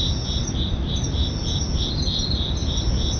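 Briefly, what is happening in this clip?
Japanese autumn insects chirping in chorus: a continuous fast trill.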